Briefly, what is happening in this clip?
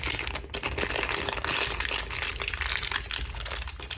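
Clear plastic blister tray and plastic wrapping crinkling and crackling as figure parts are handled and pulled out.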